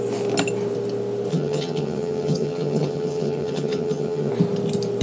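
Small plastic clicks and taps at irregular times, from LEGO minifigures and vehicle parts being handled and pushed into the seats, over a steady hum.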